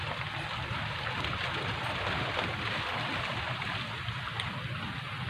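Steady, soft rushing outdoor background noise with a low hum underneath and no distinct events.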